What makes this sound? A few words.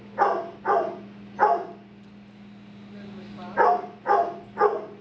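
dog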